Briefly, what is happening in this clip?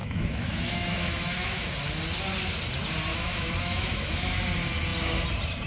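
An engine running over a low rumble, its pitch wavering up and down as the revs change, most likely machinery at the tree cutting.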